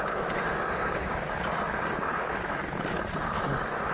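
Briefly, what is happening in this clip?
Skis scraping and hissing over groomed snow, swelling louder several times as the skier turns.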